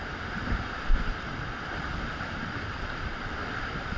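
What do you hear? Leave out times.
Ocean water sloshing and surging around a kayak inside a sea cave, with wind buffeting the microphone in low rumbles.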